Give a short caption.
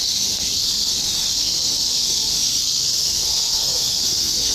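Cicadas in the surrounding trees singing in a steady, unbroken high-pitched drone.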